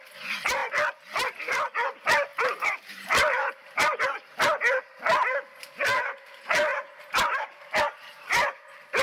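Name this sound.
dog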